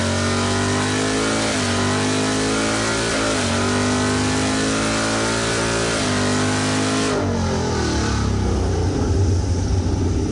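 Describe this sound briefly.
Square-body Chevy pickup's engine on a hub dyno: idling.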